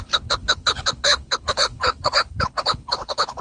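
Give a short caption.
Chukar partridges calling.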